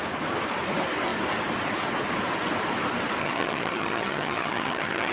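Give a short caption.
Rain falling hard onto standing water over muddy ground: a steady, dense hiss of drops splashing into the puddled surface.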